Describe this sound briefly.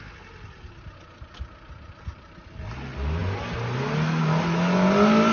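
Suzuki Jimny's engine revving while the 4x4 crawls along a steep muddy side slope.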